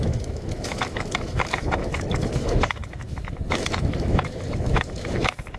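Mountain bike rolling over a rough dirt trail: irregular rattling knocks, several a second, from the bike's chain and frame over a low rumble of tyres and wind.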